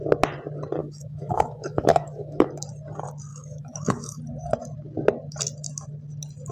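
Dry clay pieces crunching as they are bitten and chewed, with sharp, irregular cracks, mixed with small clinks as fingers pick through the chunks in a plastic tub.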